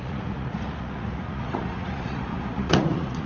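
Two sharp clicks or knocks, about three seconds apart, over a steady workshop hum and hiss.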